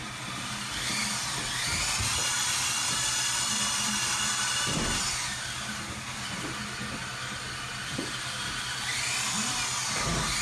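Small electric motor of an RC truck whining as it speeds up and slows down, in two runs: one from about one and a half to five and a half seconds in, another near the end, with a single knock in the middle. A low steady hum runs underneath.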